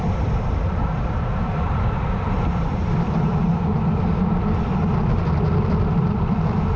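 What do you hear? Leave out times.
Steady rush of wind over the microphone of a bicycle descending at speed.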